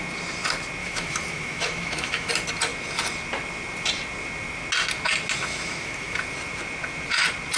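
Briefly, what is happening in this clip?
Small metal nuts being fitted by hand onto the threaded studs of a CPU cooler's steel mounting bracket: scattered light metallic clicks and taps, some in quick clusters.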